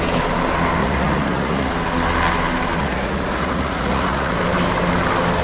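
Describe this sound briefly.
Two UH-60 Black Hawk military helicopters flying low overhead, their rotors and turbines making a steady droning beat.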